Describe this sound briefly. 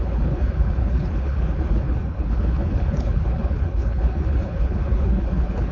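Steady running noise of a parked car with its air conditioning on: the engine idling as a low hum under the even rush of the A/C blower.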